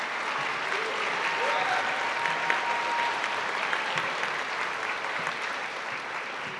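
Audience applauding an award winner, steady for several seconds and tapering off toward the end.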